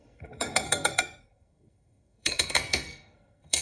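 Metal spoon clinking against ceramic dishes while rice is served: a quick run of about five ringing taps about half a second in, another run of taps about two and a half seconds in, and one more tap near the end.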